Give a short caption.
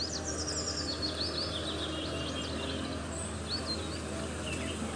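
Hyundai wheeled excavator's diesel engine running steadily as it works, with birds chirping over it.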